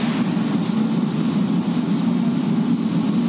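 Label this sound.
machinery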